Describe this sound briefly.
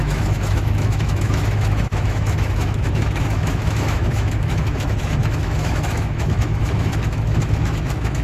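A car driving along a road covered in hailstone slush, heard from inside the cabin: a steady low engine and road rumble, with a dense crackle of small hits over it.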